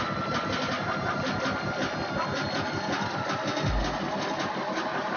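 An engine running steadily and loudly, with a short deep boom about three and a half seconds in.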